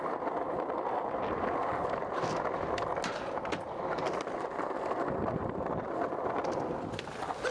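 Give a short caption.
Skateboard wheels rolling over rough concrete, a steady gritty rumble, broken by sharp clacks of boards popping and landing.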